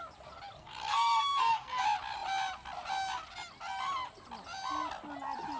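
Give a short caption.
Red-crowned cranes calling.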